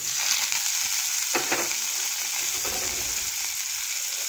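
Cut pieces of pointed gourd tipped into hot oil in a kadai, sizzling at once and frying with a steady hiss.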